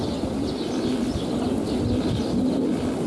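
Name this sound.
animal calls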